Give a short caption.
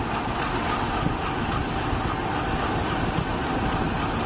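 Diesel train engine running steadily at a railway station.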